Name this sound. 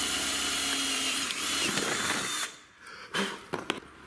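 cordless drill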